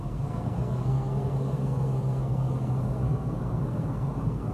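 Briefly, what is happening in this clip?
Engine and road noise inside the cabin of a moving vehicle: a steady low rumble.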